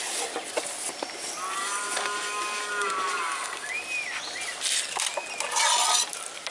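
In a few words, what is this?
cow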